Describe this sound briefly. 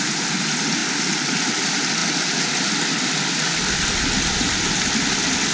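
Small forest stream rushing over rocks and little cascades.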